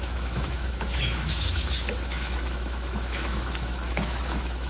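Pork igado sauce simmering and bubbling in a wok while a wooden spatula stirs it, with scattered light scrapes and clicks against the pan.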